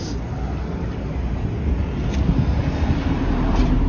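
City street traffic noise, with a yellow taxi van driving past close by; the low rumble grows a little louder toward the end.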